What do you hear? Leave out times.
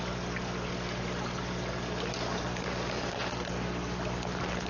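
Aquarium filter running: water trickling and splashing over a steady low electrical hum, with a few faint light ticks.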